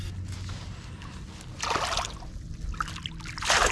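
Water splashing and dripping at the side of a kayak, with two short splashes, one about one and a half seconds in and one near the end.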